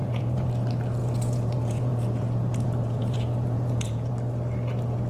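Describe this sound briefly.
Close-up chewing and biting of a sauced chicken wing, with scattered wet mouth clicks and smacks, over a steady low hum.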